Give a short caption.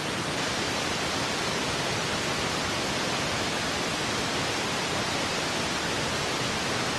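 Steady, even hiss with no distinct events, like a recording's noise floor.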